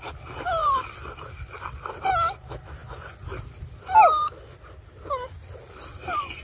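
Young macaques giving short whimpering calls that fall in pitch, about five in all, the loudest about four seconds in.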